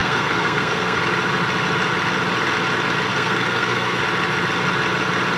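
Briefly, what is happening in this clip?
A few light knocks.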